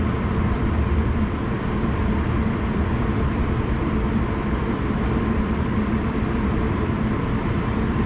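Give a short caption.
Cabin noise inside an Airbus A220 taxiing: the steady hum of its Pratt & Whitney PW1500G geared turbofans at taxi power, over the rumble of the landing gear rolling on concrete.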